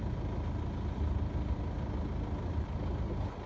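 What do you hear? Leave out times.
Truck's diesel engine running steadily, a low even drone with no change in pitch.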